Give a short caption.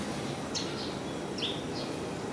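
Small birds chirping, with short high notes scattered throughout over a steady background hum.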